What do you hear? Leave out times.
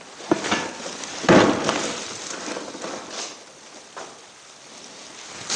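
Handling noises: the plastic housing of a compressed-air hose reel knocking as it is set down on a workbench, with a plastic bag rustling. A few knocks.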